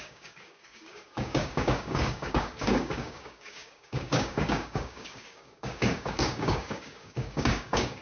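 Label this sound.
punching bag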